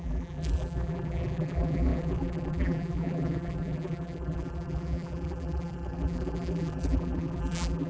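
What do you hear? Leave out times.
Diesel passenger train at the station.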